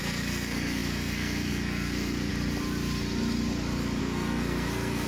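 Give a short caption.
Small engine-powered leaf blower running steadily, used to gather fallen leaves, its pitch wavering a little.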